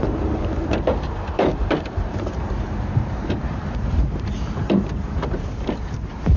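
Clunks and knocks of a semi-truck's cab door and steps as people open the door and climb up into the cab, over a low steady rumble.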